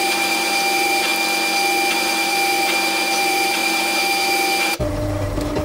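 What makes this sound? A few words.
drill press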